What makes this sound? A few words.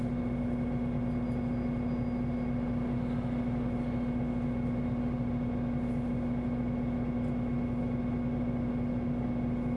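bus engine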